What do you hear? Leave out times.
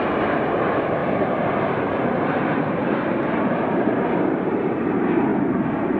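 Twin GE CF34-8E turbofans of an Embraer E170 spooling up to takeoff thrust.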